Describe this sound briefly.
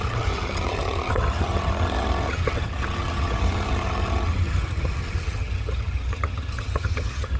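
125cc pit bike engine running under way on a dirt trail, over a heavy low rumble of wind on the helmet-mounted microphone.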